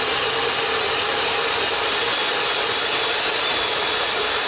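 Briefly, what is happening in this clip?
Hercules cordless deep-cut variable-speed bandsaw cutting through a metal tube held in a vise.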